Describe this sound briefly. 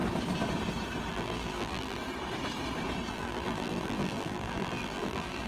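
Passenger coaches of an express train passing at speed.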